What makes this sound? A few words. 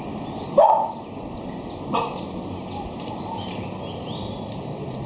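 dog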